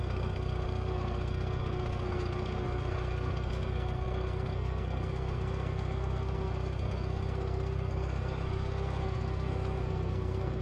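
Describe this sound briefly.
Minneapolis-Moline 302 propane tractor engine idling steadily, heard close up from a microphone on its hood.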